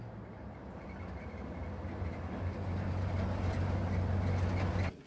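Steady low engine and road rumble from a Jeep driving over the island's roads. It cuts off abruptly near the end.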